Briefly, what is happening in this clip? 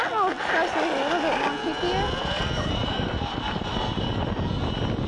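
Heavy wind rush on the microphone while riding a Sur-Ron Light Bee X electric dirt bike in eco mode.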